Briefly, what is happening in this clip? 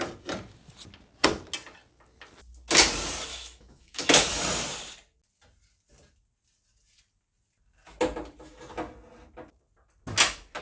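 Workshop handling noises from tools and engine parts.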